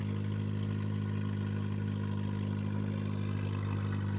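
Toyota Tercel's four-cylinder engine idling steadily, just after a cold start following a winter of sitting, running smoothly without misfiring.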